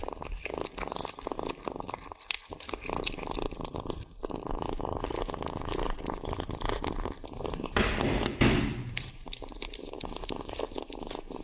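A kitten chewing and tearing at raw steak: a dense, irregular run of wet smacking and clicking. About seven and a half seconds in there is a louder noisy sound lasting about a second.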